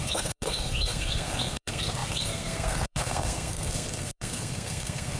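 A bird calling with a quick run of about six short, falling chirps in the first couple of seconds, over a low steady outdoor rumble. The sound drops out completely for a split second roughly every second and a quarter.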